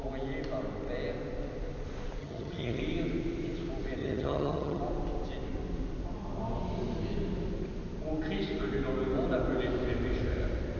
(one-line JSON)
{"title": "paris, church st. eustache, divine service", "description": "a small public divine service in the huge, old catholic church\ninternational cityscapes - social ambiences and topographic field recordings", "latitude": "48.86", "longitude": "2.35", "altitude": "54", "timezone": "Europe/Berlin"}